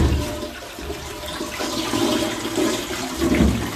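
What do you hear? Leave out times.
Toilet flush on a Royal Doulton Ashdown/Shires Supaline pan with a Twyford Classic lever cistern.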